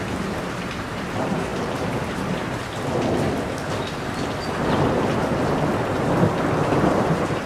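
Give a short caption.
Steady heavy rain falling on a roof, a continuous patter.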